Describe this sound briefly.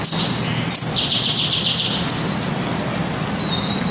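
Small birds chirping.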